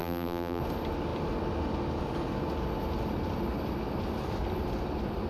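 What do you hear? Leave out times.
Motorhome driving along a country road, its engine and tyres giving a steady rumble.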